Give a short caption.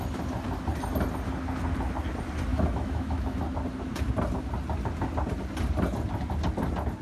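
Arrow Dynamics log flume lift hill: the conveyor belt carrying the log boat uphill over its rollers, a steady low rumble with irregular clattering clicks.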